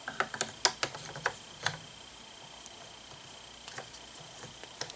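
Light clicks and taps of hands handling and fitting a statue's parts: several in quick succession in the first two seconds, then a few more near the end.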